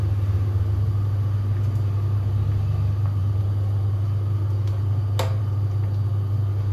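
Steady low hum throughout, with a few light clinks of a metal spoon against the pan while batter is spread: one about five seconds in and two more near the end.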